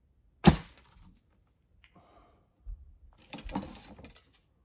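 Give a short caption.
A recurve bow shot.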